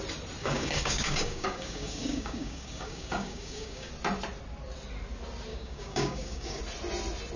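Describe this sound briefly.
Rock pigeon cooing, with several sharp knocks and clatters.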